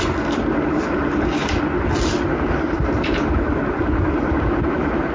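Ballpoint pen writing on paper: a few short, faint scratching strokes, mostly in the first half, over a steady low background hum.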